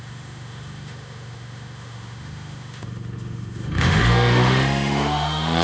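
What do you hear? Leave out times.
Ktuner-tuned Honda Accord Sport's 1.5-litre turbocharged four-cylinder idling low.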